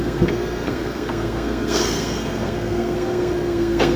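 Engine of a Kershaw tie-handling crane running with a steady hum while its grapple works. A short hiss comes about one and a half seconds in, and a couple of sharp knocks follow near the end.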